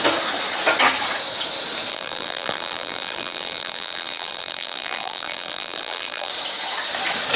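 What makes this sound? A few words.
bottom bracket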